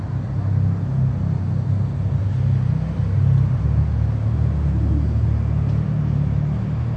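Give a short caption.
Low, steady rumble of an approaching Class 43 HST diesel power car, growing a little louder as the train slowly draws nearer.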